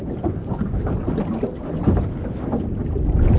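Wind buffeting the microphone over water lapping against a small boat's hull, with small knocks and splashes scattered through it.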